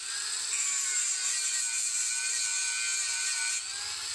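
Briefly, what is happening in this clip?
Handheld electric angle grinder grinding into a steel tube frame: a steady high whine over a harsh grinding hiss, the pitch dipping again and again as the disc bites and picking back up as it eases off.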